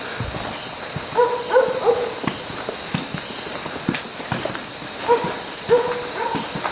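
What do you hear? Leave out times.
An owl hooting again and again.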